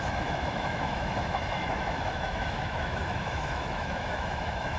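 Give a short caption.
Freight train of covered grain hopper wagons rolling past close by: a steady rumble and clatter of wheels on the rails, with a few steady high-pitched tones over it.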